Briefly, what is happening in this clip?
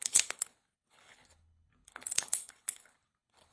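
Glossy blue slime squeezed and stretched by hand on a glass plate, crackling and popping as it is worked.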